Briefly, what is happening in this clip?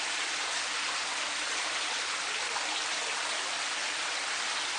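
Man-made rock pool waterfall running steadily: water falling in thin streams off a rock ledge and splashing into the pool, with a steady even splashing hiss.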